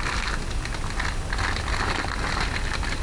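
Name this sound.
plastic bag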